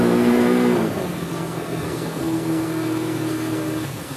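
An engine running steadily, then dropping in pitch and easing off about a second in.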